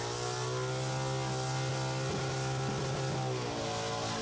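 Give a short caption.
Fox-body Ford Mustang drag car doing a burnout: the engine revs up and is held high while the spinning rear tyres squeal and hiss against the track.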